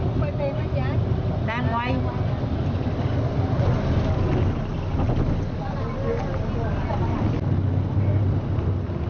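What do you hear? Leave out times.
Steady low rumble of a moving vehicle's engine and road noise, heard from inside the vehicle.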